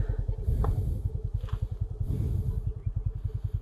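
Motorcycle engine idling, an even, fast low beat of about a dozen pulses a second.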